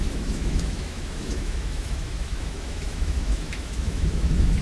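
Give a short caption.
Steady rain with rolling thunder.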